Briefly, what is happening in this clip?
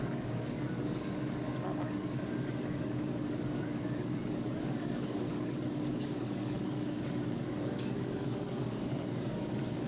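Diesel engine of a rice combine harvester running at a steady drone.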